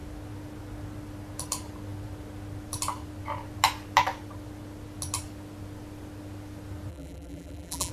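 Computer mouse buttons clicking, a press-and-release pair at a time, about seven times at uneven intervals as nodes are picked and dragged, loudest a little past halfway, over a faint steady hum.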